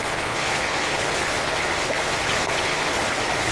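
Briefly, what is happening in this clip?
Steady rain falling: an even hiss with many small, sharp drop ticks scattered through it.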